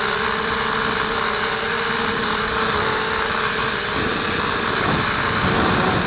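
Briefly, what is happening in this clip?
A Blade 200 QX quadcopter's small electric motors and propellers whining, picked up by its onboard camera, with the pitch wavering as the throttle changes. Wind rushes across the microphone throughout.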